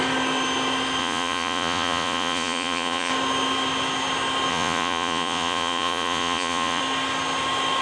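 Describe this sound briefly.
Electric hand mixer running at a steady medium speed, its beaters whisking a cream mixture in a glass dish, with a few light ticks along the way.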